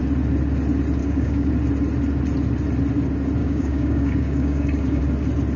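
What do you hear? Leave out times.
A steady low mechanical hum with rumble beneath it and faint scattered crackles above.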